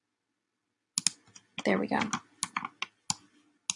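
About half a dozen sharp computer mouse clicks, starting about a second in and scattered irregularly, as corners are set in a drawing program.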